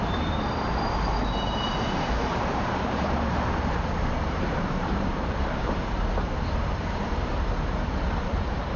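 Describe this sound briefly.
Steady low rumble of a vehicle in motion.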